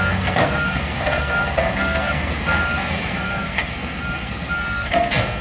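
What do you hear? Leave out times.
Heavy diesel engines of a dump truck and a SHANTUI bulldozer running at a steady rumble.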